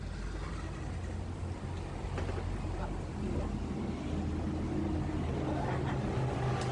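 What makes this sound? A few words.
vehicle engine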